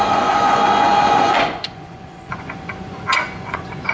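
Electric motor of the drop tower's hoist running with a steady whine while the 100 kg weight carriage moves in its steel frame. It stops with a clunk about one and a half seconds in. Light metallic clicks of hardware being handled follow, with one sharper click past the middle.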